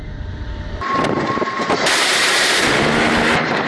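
Low rumble trailing off after shots from a warship's 76 mm bow gun, then wind and sea noise on the open deck with a loud, steady rushing roar lasting about a second and a half in the middle.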